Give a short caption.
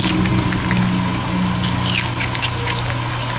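Ring-tailed lemur chewing and biting into a piece of fruit held in its hands.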